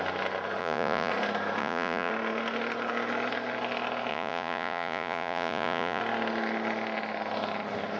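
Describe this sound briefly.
Pulling truck's engine running hard under heavy load as it drags the weight-transfer sled down the dirt track.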